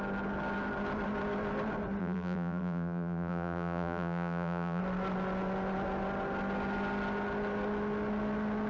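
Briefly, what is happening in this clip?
Talbot Samba Groupe B rally car's engine heard from inside the cabin.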